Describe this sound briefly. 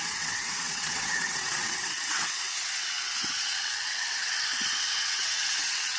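Corded electric angle grinder fitted with a small chainsaw bar and chain, running without a break as it saws through firewood logs.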